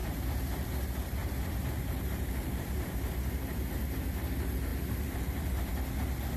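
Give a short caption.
A belt-driven threshing machine running with a steady low drone.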